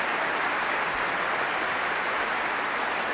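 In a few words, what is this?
audience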